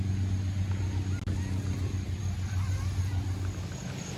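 A motor vehicle's engine running with a steady low hum that fades away about three and a half seconds in. A high, evenly pulsing insect chirp comes through near the end.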